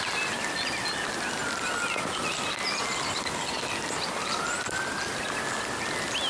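Raindrops dripping from a wet metal field gate: single sharp drip clicks at irregular intervals, the loudest about two and a half seconds in and another about four and a half seconds in. Small birds chirp faintly, and a faint tone rises and falls slowly twice in the background.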